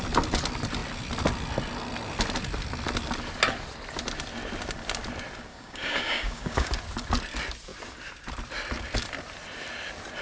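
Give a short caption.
Polygon mountain bike riding over dirt singletrack.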